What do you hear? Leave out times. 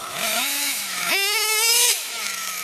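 Nitro RC monster truck's Picco .28 two-stroke glow engine, run in repeated hard bursts of throttle that drop back to a steady idle. The pitch falls sharply several times as the truck speeds past.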